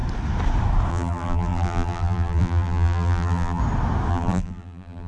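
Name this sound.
traffic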